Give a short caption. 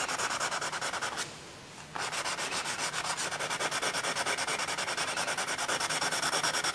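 White conté crayon rubbed in rapid, even strokes on toned paper, a faint dry scratching as the highlights are laid down.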